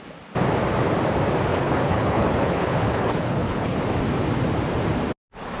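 Steady rush of fast-flowing river water, starting abruptly about half a second in and cutting out briefly near the end.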